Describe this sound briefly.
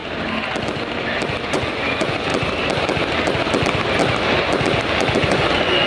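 Aerial fireworks going off: a dense, unbroken run of rapid crackling pops.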